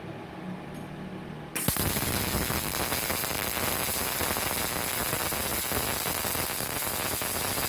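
MIG welding arc from a Multipro MIG/MAG 250 welder, struck suddenly about one and a half seconds in and then crackling loudly and steadily as the wire feeds into the weld. A steady hum is heard before the arc starts.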